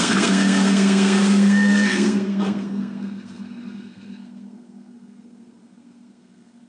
Freight train stops
The freight train moves slowly and stops.
ambience, noise, recorder, stops, train